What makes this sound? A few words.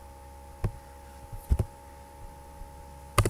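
keyboard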